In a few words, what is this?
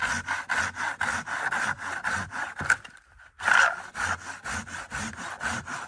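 hand saw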